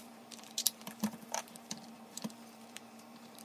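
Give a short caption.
Cordless drill-driver backing screws out of a plastic power-tool housing, its motor running in about a dozen short bursts that each spin up in pitch. In the later part there are only scattered small clicks and knocks of screws and plastic parts being handled.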